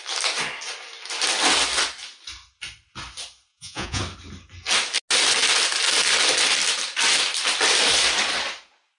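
Plastic packing sleeve crinkling and rustling as a laptop is pulled out of it, with foam packing pieces being handled and set aside. Patchy at first, then dense and louder over the last few seconds.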